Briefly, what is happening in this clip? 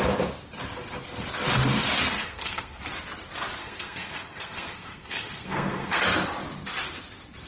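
Handling noises as a sheet of plastic is fetched.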